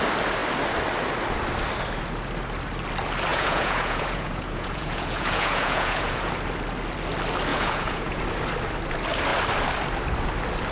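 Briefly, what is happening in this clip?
River water washing against the shore, with wind on the microphone.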